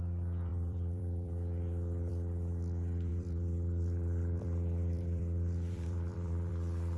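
A steady low mechanical hum with a stack of even overtones, holding one pitch and level throughout, like a motor running at constant speed.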